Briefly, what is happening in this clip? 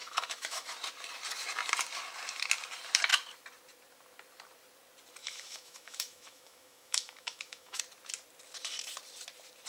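A small cardboard box being opened by hand.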